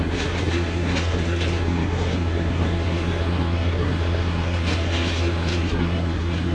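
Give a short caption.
A large engine running steadily at constant speed, a deep drone with a steady hum above it that neither rises nor falls.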